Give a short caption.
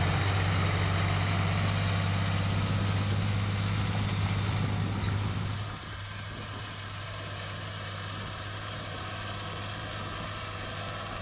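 John Deere 8100 tractor's six-cylinder turbo diesel engine running steadily under load while pulling an offset disc harrow, with a strong low hum.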